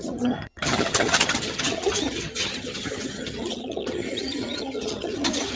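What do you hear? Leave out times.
Teddy pigeons cooing, faint and continuous, with scattered sharp clicks.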